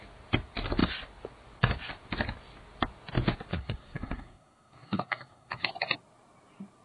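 Typing on a computer keyboard: irregular keystroke clicks that stop about a second before the end.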